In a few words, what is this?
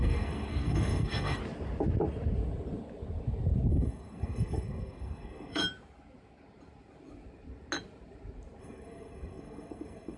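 cup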